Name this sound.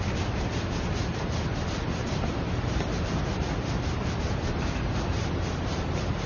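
fabric scratching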